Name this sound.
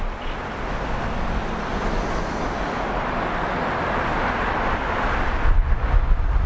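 road traffic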